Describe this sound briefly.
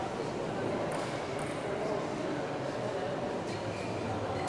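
Celluloid table tennis ball bouncing in short runs of sharp pinging clicks.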